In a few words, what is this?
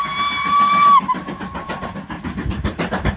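steam locomotive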